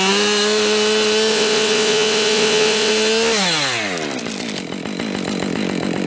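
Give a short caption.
Two-stroke chainsaw cutting through a small conifer trunk.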